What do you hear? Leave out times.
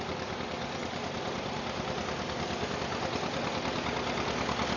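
A procession of vintage farm tractors, their engines running steadily, growing gradually louder as the line approaches.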